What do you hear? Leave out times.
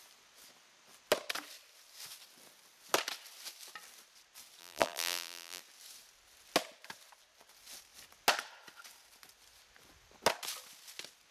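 An axe splitting firewood rounds on a chopping block.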